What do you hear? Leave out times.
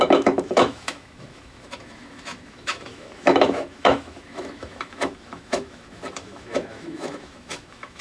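Aluminium LED street light housing and its pole-mount fitting being handled and fitted together by hand: scattered metal clicks and light knocks.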